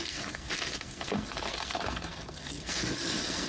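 Plastic bag crinkling and rustling as it is handled, with scattered light knocks and clicks from small objects being moved.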